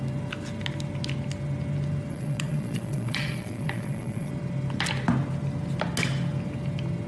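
Knife blade cutting into a bar of soap: scattered small crisp cracks and scrapes, with louder cracks about three seconds in and again between five and six seconds in.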